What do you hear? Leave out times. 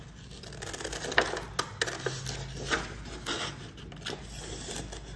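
Scissors cutting around a circle in a sheet of paper: a string of short, irregular snips with the paper rustling.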